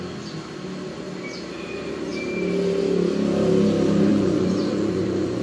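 A motor vehicle's engine going by, growing louder about midway and then fading, with a few short high chirps in the background.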